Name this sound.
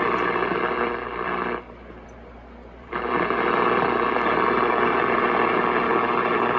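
radio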